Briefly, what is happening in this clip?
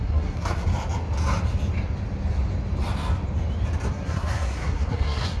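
Slow-rolling freight train of covered hopper cars and tank cars passing close by: a steady low rumble of wheels on rail, with scattered clicks and clanks.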